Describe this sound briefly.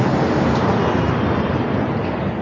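City street traffic: car engines running and tyres hissing as vehicles drive past on the avenue.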